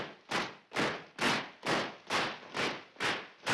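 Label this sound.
footsteps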